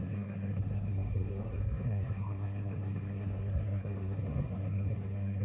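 Boeing 737 jet engines heard from afar at low power as the airliner rolls out on the runway after landing: a steady low rumble with a faint high whine over it.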